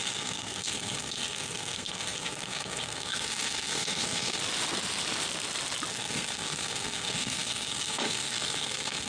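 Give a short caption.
Potatoes sizzling in a pan.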